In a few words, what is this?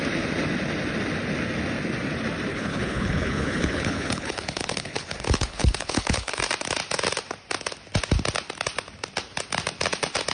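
firework fountain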